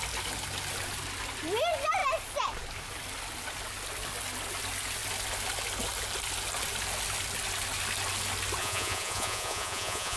Townhall - Mairie de Schiltigheim, France - The fountain with some kids around
A fountain near by the townhall of Schiltigheim, in France.